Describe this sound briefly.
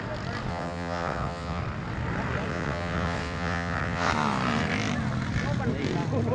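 Underbone motorcycles racing on a dirt motocross track, their engines running and revving continuously and swelling and easing as the bikes pass, with spectators' voices over them.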